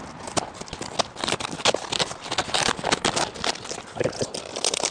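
Long cardboard box being opened by hand: flaps pulled and bent back, the cardboard crackling and knocking in irregular sharp clicks, sparse at first and busier from about a second in.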